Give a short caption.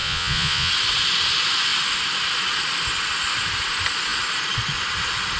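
Happy Hour ground fountain firework spraying gold glitter sparks.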